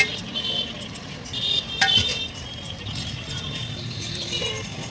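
Small metallic clinks and clicks as a steel piston ring is handled and worked onto a Honda Dream motorcycle piston, with the sharpest click about two seconds in, over a steady low background rumble.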